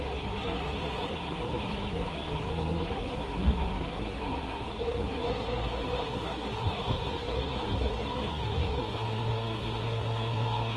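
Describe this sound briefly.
DC TIG welding arc on stainless steel from a Unitor UWI 500 TP inverter welding machine: a steady hiss with a constant hum while filler rod is fed into the weld pool.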